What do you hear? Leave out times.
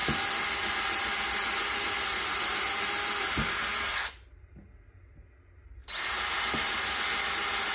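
DeWalt cordless drill pre-drilling holes through reclaimed wood.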